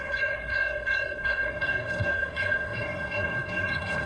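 Railroad crossing bell ringing steadily at about three strikes a second as the crossing gates rise, with a faint low rumble underneath.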